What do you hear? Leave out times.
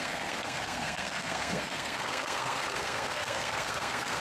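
A river running steadily.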